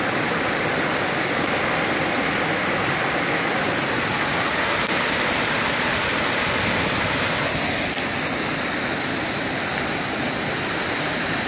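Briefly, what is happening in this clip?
Spray fountain jets splashing steadily into a pond, a constant rush of falling water.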